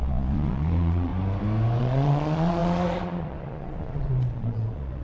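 A motor vehicle accelerating past in street traffic, its engine note climbing for about three seconds, then passing and fading.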